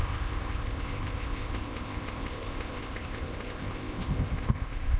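Kia Pride's carbureted four-cylinder engine idling steadily with the throttle released, after its carburetor butterfly and idle were adjusted to cure stalling at idle. It cuts off suddenly near the end.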